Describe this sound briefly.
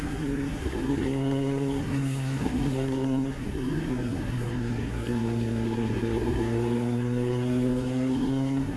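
Kawasaki ZX-10R's inline-four engine and exhaust on the move. It runs at low revs.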